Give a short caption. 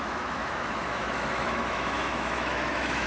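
Boeing 737-800's CFM56-7B turbofan engines on final approach.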